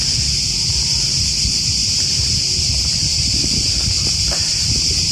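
Steady high-pitched chorus of insects, with wind rumbling on the microphone underneath.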